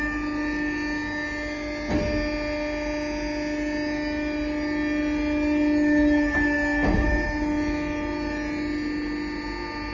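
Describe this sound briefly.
Falach 70 hydraulic briquetting press running as it compresses wood waste into briquettes: a steady pump hum.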